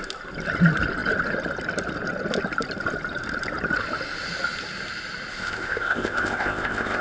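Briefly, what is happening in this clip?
Scuba breathing heard underwater.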